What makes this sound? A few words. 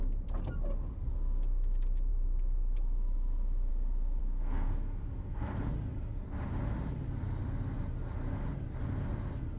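truck engine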